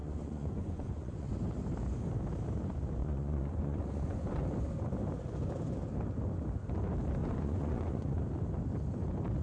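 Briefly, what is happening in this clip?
Wind rumbling and buffeting on the microphone over the steady noise of a car driving along.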